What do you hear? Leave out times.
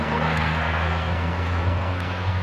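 Turbodiesel racing truck engines running hard on track, the engine note stepping up and down as the trucks work through the gears.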